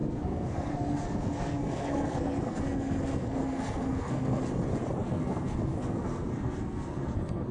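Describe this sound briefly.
A pair of Beechcraft T-6 Texan II turboprop trainers passing overhead. The propeller and engine drone is steady.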